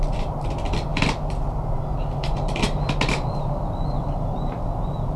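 Fillet knife working along a sheepshead's rib cage: irregular sharp clicks and ticks as the blade scrapes and catches on the ribs and scales, over a steady low hum.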